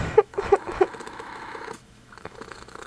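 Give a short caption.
Ragdoll kitten purring while being stroked.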